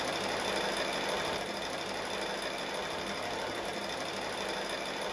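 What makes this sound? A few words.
machine hum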